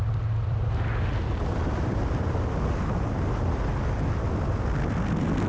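Motorcycle riding at highway speed: wind rushing over a helmet-mounted camera microphone, with the bike's engine running steadily underneath. The sound begins abruptly.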